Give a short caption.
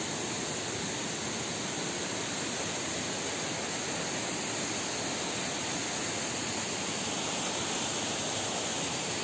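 Waterfall pouring over a rock lip close by: a loud, steady rush of falling water.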